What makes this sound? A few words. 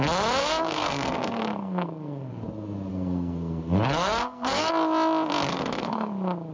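car engine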